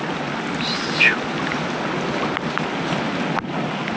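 Steady light rain falling, with a few sharp taps, the loudest about three and a half seconds in.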